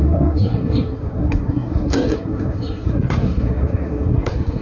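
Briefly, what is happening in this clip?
A basketball bouncing on a hard outdoor court.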